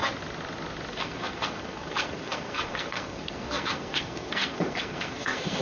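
Soft, scratchy strokes of a brush on watercolour paper, short and irregular, coming more often in the second half.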